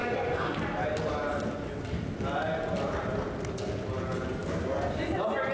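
A group of people talking over one another in a large hall, with a few short sharp taps among the chatter.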